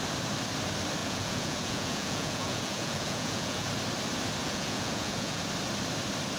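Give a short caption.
Large waterfall pouring into its plunge pool: a steady, even rush of falling water.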